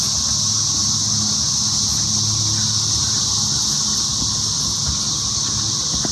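Steady high-pitched drone of an insect chorus, unbroken throughout.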